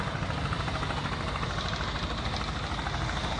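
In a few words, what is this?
engine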